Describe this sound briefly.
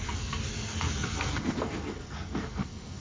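Chopped mushrooms sizzling and frying in a cast-iron skillet as they are stirred.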